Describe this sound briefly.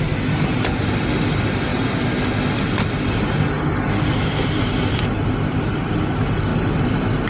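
Twin piston engines of a Cessna 340 heard from inside the cabin, running steadily at low power while the aircraft holds short of the runway.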